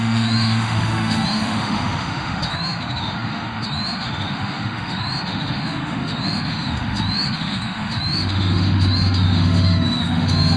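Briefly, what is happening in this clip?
Birds screeching at night.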